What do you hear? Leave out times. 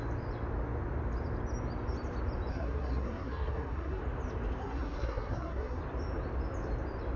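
Open-air ambience: a steady low rumble of wind on the microphone, with small birds chirping on and off throughout.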